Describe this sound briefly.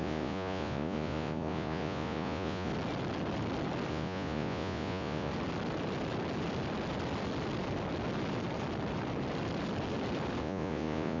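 Electric multiple unit (EMU) local train running at speed, heard on board: a loud, steady rumble of the coach with rushing air and wind on the microphone.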